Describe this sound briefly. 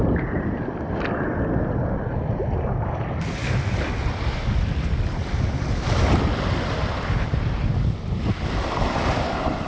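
Ocean surf breaking and churning around a camera held at the waterline, water sloshing and splashing over the microphone.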